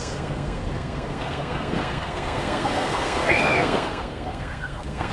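Small surf waves washing in on the shore, with wind buffeting the microphone.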